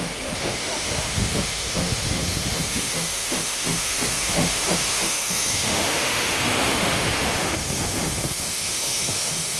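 Steam tank locomotive passing slowly alongside, hissing steam, loudest as the engine draws level about six seconds in.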